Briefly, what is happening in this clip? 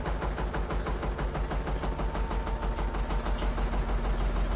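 Washing machine running mid-cycle.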